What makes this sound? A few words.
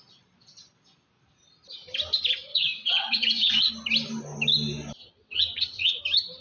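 prinia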